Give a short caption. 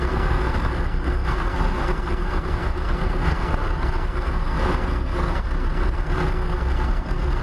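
Steady vehicle noise heard on board during a ride: a constant low rumble with a faint steady hum.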